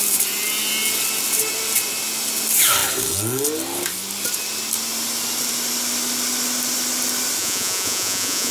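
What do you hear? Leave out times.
HOUSNAT centrifugal juicer's motor running with a steady hum while fruit clicks against the spinning cutter.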